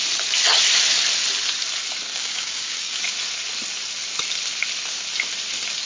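Shrimp sizzling in hot coconut oil in a wok. The hiss starts loud and dies down steadily over several seconds, with scattered pops and crackles.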